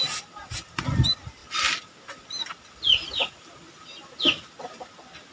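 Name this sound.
leafbird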